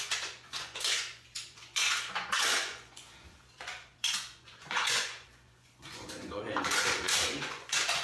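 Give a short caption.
Plastic packaging of a toilet wax ring crinkled and torn open by hand, in irregular rustling bursts.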